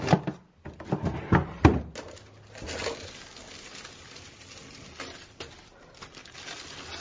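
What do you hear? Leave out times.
Packaged food and plastic parts clattering and knocking in a new refrigerator's plastic drawers and door bins, with plastic bags rustling.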